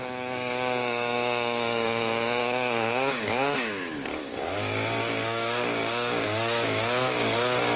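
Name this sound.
chainsaw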